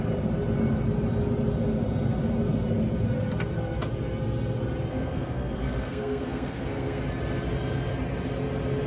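Case Maxxum 125 tractor engine running steadily under load while pulling a five-furrow reversible plough through the soil, heard from the cab. The tone changes slightly a little over two and a half seconds in, with a couple of sharp clicks just after.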